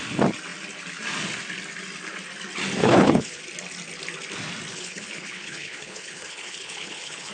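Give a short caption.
Bathtub tap running, a steady rush of water pouring and splashing into the tub. A handful of brief louder noises break through it.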